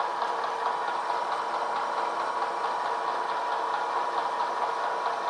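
Bridgeport-type vertical milling machine running, its end mill taking a light spring pass along the casting as the table is hand-fed slowly. A steady hum with a faint, even ticking over it.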